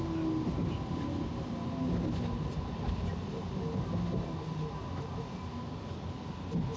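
JR Nara Line electric train running, heard from inside the front car: a steady rumble with a few knocks of the wheels on the track, the loudest about two seconds in and near the end.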